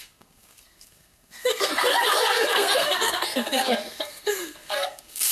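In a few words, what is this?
paper tearing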